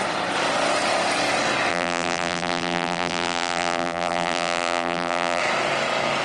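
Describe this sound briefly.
Dirt-track stock car engine running hard, its pitch rising and falling again and again as it revs and lifts through the corners.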